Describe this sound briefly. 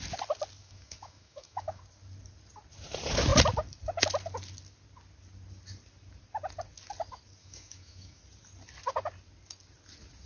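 Southern red-billed hornbills arriving at a seed-strewn stump.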